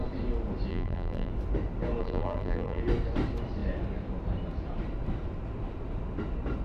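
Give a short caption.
E231-series electric commuter train running into a station, heard from inside the driver's cab: a steady rumble of wheels and running gear with scattered clicks over the rail joints.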